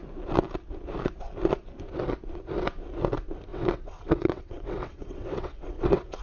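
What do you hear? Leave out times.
Close-up crunching and chewing of mouthfuls of frozen blue crushed ice.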